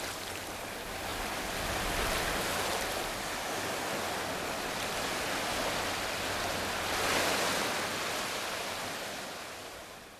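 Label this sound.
surf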